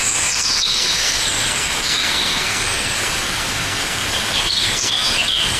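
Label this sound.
birds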